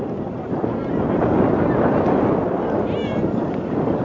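Wind rushing over the microphone. About three seconds in, a short high-pitched shout from a distant voice.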